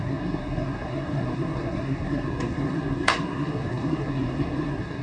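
Glass electric kettle heating water toward the boil: a steady rumbling hiss of bubbling water, with a single sharp click about three seconds in.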